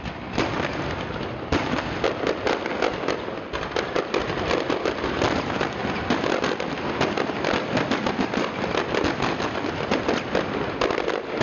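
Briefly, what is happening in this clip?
Fireworks display.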